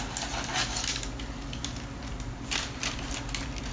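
A slotted plastic spatula prodding whole roasted fish in a roasting pan, making a few sharp clicks, with parchment paper rustling under the hand: the fish being tested for doneness.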